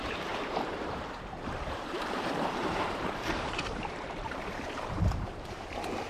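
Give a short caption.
Steady rush of river water with wind buffeting the microphone in gusts.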